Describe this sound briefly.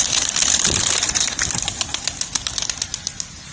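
A large flock of pigeons taking off together.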